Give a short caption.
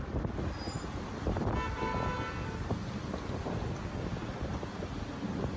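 City street traffic rumbling past.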